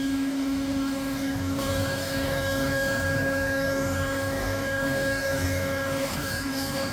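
CNC wood-carving router running, its spindle whining steadily as the bit cuts a design into a wooden block. The whine jumps higher in pitch about one and a half seconds in.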